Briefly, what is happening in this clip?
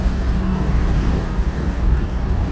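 City street traffic.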